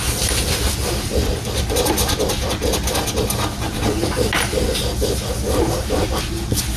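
A large metal coin scratching the coating off a poker scratch-off lottery ticket in short repeated strokes, over a steady low hum.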